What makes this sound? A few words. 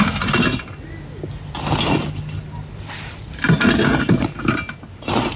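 clinking objects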